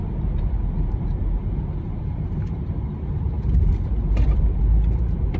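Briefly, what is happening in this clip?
Car cabin road noise while driving: a steady low rumble.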